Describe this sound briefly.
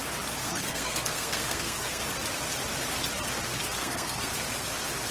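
Steady rain falling on leafy shrubs, an even hiss of many small drops striking the wet leaves.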